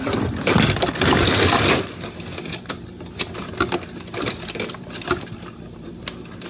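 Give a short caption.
Plastic toy blaster parts and their cardboard packaging being handled: irregular clicks, knocks and rustling.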